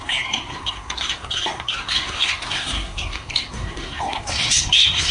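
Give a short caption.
A flock of budgerigars chattering with many short high chirps and squawks.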